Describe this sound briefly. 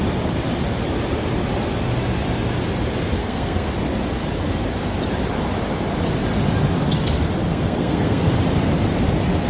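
Steady ambient noise of a large airport terminal hall.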